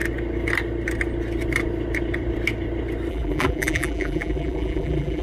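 Light metallic clicks and clinks of a spanner working the nut on a car battery terminal clamp, irregular, about one a second, as the terminal is tightened. A steady low hum runs underneath.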